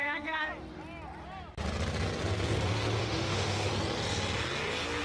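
Brief voices, then about two seconds in a drag racing car's engine starts up loud and abruptly, with a deep rumble and a harsh, crackling exhaust, at the starting line as cars stage and do burnouts.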